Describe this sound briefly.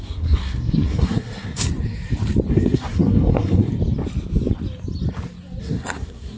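Uneven low rumbling and scuffing of a hand-held phone microphone being carried over dirt ground, with footsteps.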